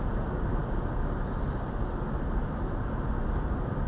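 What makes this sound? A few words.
car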